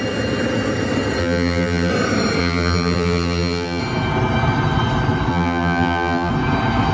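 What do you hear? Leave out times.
LPG gas burner roaring steadily as it fires into a small bucket furnace.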